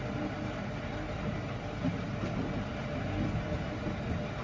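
Steady café room noise: an even low rumble with a faint hum, with no distinct event standing out.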